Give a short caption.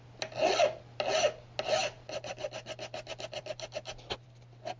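Hand file rasping across the steel edge of a hatchet head clamped in a bench vise, in repeated strokes with a buzzing chatter, paused now and then between runs.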